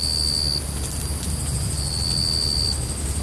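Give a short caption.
Insects singing.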